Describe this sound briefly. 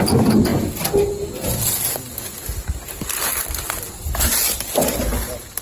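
Rustling and knocking from handling and brushing.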